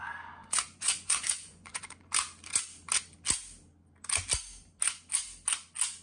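Action of a KWC full-metal Colt 1911 Series 70 CO2 airsoft pistol being worked by hand: slide and hammer give sharp metallic clicks and snaps in quick clusters of two to four.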